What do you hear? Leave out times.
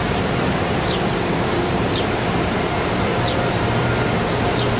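Niagara River rapids rushing: a loud, steady wash of white water.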